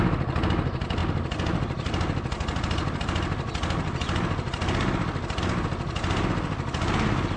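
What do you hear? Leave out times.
Briggs & Stratton Quantum single-cylinder engine on a Craftsman 21-inch push mower catching on the first pull and running roughly.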